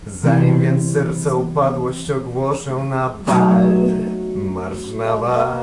Westtünnen, Hamm, Germany - Anna's Songs...
…and continuing till dawn…
more songs at